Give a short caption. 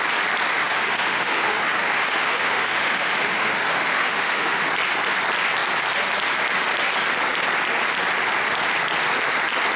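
Audience applauding steadily at the close of a plucked-string ensemble piece.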